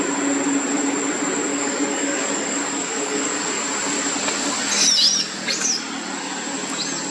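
Outdoor forest ambience: a steady high insect drone over a low steady hum. About five seconds in come a few short, high, squeaky chirping calls, with one more near the end.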